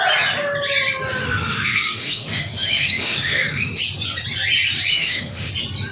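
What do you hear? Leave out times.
Rose-ringed parakeet calling: a rapid run of short chirps with a few longer sliding notes mixed in.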